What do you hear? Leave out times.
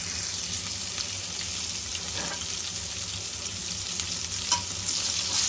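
Fish pieces frying in shallow oil in a pan.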